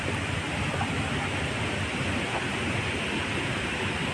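Steady rush of stream water running over rocks.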